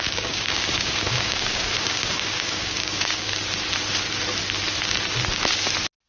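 Vinyl record surface noise: a steady hiss with scattered crackles and pops over a low steady hum, cutting off suddenly a little over five and a half seconds in.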